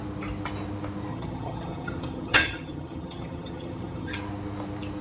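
Chopsticks and a spoon clicking lightly against a stainless steel rice bowl, with one sharp clink about two and a half seconds in and another near the end, over a steady hum.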